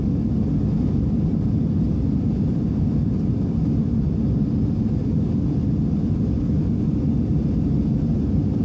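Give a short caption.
Steady rumble of a jet airliner's engines and airflow, heard from inside the passenger cabin as the plane climbs after takeoff.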